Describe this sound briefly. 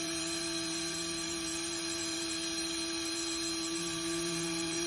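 Thermwood C67 five-axis CNC router running: a steady whine over a lower hum.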